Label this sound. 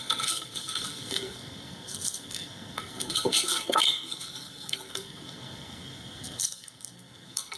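kitchen utensils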